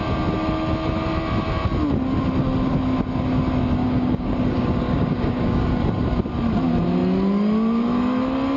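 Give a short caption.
A sportbike engine running at speed, heard from on board, with wind rush.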